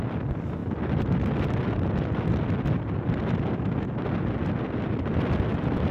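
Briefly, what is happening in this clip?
Steady wind rush buffeting the microphone of a phone on a moving motorcycle at road speed.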